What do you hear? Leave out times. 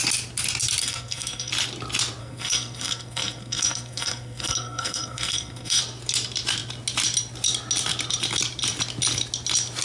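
Hands working a SharkBite push-fit valve and fittings onto a pipe stub: a long run of small clicks, taps and scrapes of plastic and metal being handled and pushed together.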